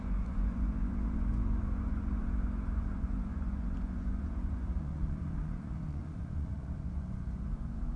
We were all extremely surprised (alarmed even) when this huge fossil fuel machine moved closer and closer to the mics and then receded. Nobody know what it is (probably a large tractor). It led to much speculation in the chat. Other works sounds are audible in the far distance - also unknown. There is no wind, the generator is not rotating, but still hums continuously and twangs occasionally.
24 March 2021, 19:15